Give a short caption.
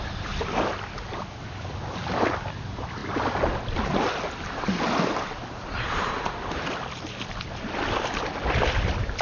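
Shallow shoreline water sloshing and lapping in irregular swishes, with wind gusting on the microphone.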